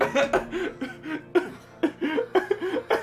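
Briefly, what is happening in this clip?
A man laughing in a long run of short, breathy bursts.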